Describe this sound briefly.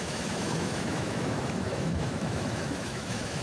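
Steady wash of small sea waves against a rocky shoreline.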